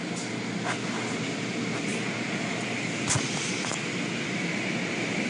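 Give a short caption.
Automatic car wash heard from inside the car: a steady hiss of water spray on the windows and body over the hum of the wash machinery.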